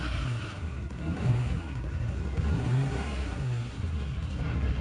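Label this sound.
motorcycle engine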